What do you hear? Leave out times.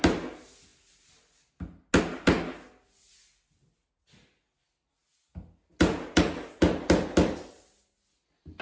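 Rubber mallet tapping new plank flooring into place. It comes in quick bursts of sharp knocks with short pauses between them.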